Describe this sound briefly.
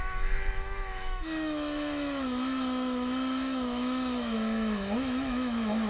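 BMW M1000RR superbike's 999cc inline-four held at high revs with a wavering note during a tyre-warming burnout.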